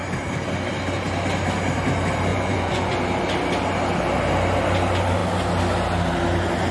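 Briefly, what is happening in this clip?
Diesel-hauled train passing close by: steel wheels clattering over the rails and a BL20 diesel locomotive's engine drone.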